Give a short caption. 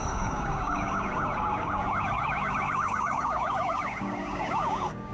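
Police convoy sirens: a steady siren tone slides down in pitch.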